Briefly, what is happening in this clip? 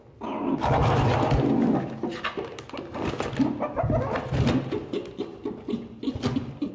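Meerkats making short, low, repeated calls while they rummage in crinkling plastic wrapping in a cardboard box.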